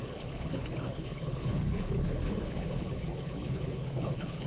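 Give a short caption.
River water gurgling and lapping against the hull of an aluminium drift boat, a low steady wash.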